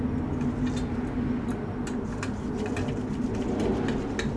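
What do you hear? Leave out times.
Scattered light clicks and taps from handling a bare cable modem circuit board and its metal heatsink. Beneath them runs a low, steady droning sound that grows gradually louder.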